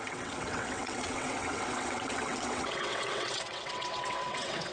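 Chicken curry gravy sizzling and bubbling in a nonstick frying pan over medium heat as cream is poured in and stirred through with a silicone spatula.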